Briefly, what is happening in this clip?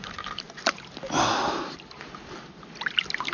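River water splashing and dripping close by.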